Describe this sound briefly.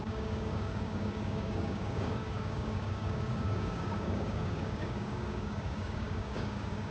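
Bakery dough-dividing machine running with a steady low mechanical hum as it portions dough into balls.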